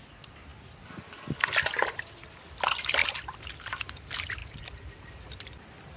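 Water splashing and sloshing in a steel bowl as chunks of cut silver carp are tipped in from a bamboo basket and stirred by hand. It comes in several bursts, loudest about one and a half and two and a half seconds in.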